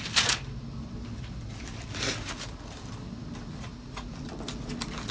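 Bible pages rustling as they are turned: a couple of short rustles, the strongest about one and a half seconds in, with light paper taps and clicks in between.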